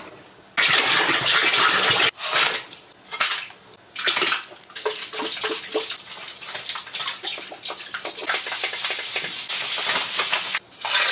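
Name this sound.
pouring and cracking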